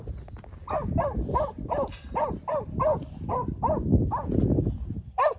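Black and tan working dog barking at sheep to force them up to a gate: a steady run of short barks, about three a second, a brief pause near five seconds, then three more.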